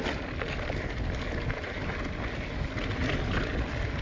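Wind buffeting the microphone of a handlebar camera on a Giant Stance mountain bike rolling over a rocky dirt trail, with tyre crunch and scattered clicks and rattles from the bike over the rough ground.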